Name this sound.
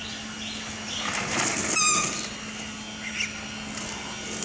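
baby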